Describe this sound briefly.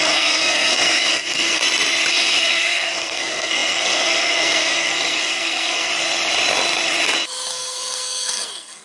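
Scarlett electric hand mixer running steadily with its twin beaters whipping semi-frozen whipping cream in a glass bowl.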